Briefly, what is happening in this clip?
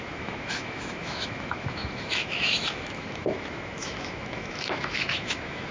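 Chef's knife pressing down through a sheet of soft potato dough and tapping on a wooden cutting board: scattered light taps and clicks at irregular moments. A faint steady high-pitched tone runs underneath.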